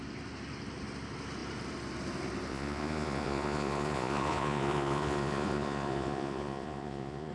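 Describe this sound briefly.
Fendt 1000-series tractor pulling a grain cart drives past.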